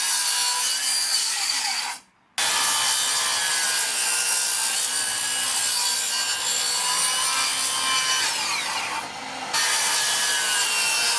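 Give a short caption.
Makita 40V XGT HS009G 235 mm cordless circular saw spinning up with a rising whine and cutting down into a thick timber post at full depth of cut.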